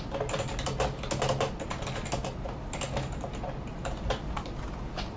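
Typing on a computer keyboard: a run of quick keystrokes, entering a test sentence to check the keyboard works.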